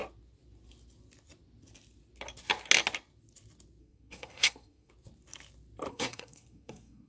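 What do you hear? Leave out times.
Fluffy slime being stretched and squeezed by hand, giving short, irregular tearing and squishing sounds.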